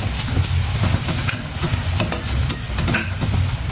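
Slotted steel spatula stirring and scraping sliced onions and green chillies sizzling in oil in a stainless steel pan, as freshly added chilli powder and sambar powder fry in. Short scrapes of metal on the pan come over a steady sizzle and a low hum.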